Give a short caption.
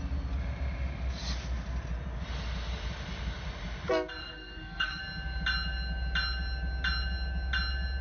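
Union Pacific diesel locomotives (SD59MX and SD70AH) running slowly past at close range with a deep, steady engine drone.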